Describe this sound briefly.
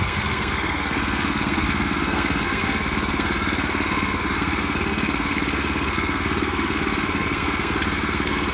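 Portable band sawmill's small engine running steadily at a constant speed.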